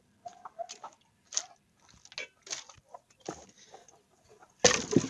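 Scattered faint crunches and scuffs, then about five seconds in a loud scrape and knock as wooden planks are pulled away from the opening of a mud-walled chicken coop.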